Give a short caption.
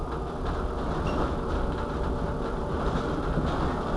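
Irizar ie tram battery-electric bus standing still at a stop, its onboard systems giving a steady hum with a few faint held tones over a low rumble.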